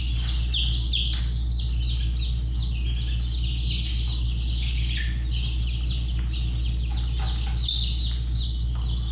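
Baby chicks peeping continuously: many short, high, downward-sliding chirps overlapping one another. A low steady hum runs underneath, with a few light knocks as the wooden frame is handled, the clearest just after seven and a half seconds in.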